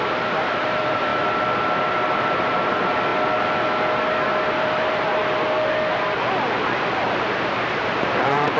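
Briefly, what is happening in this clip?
Widebanded Cobra 2000 base-station CB radio receiving skip on channel 28: loud static hiss with faint, garbled overlapping voices of distant stations. Steady whistling tones from clashing carriers come and go.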